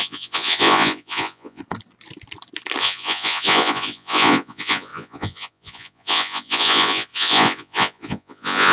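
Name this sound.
card pack wrapper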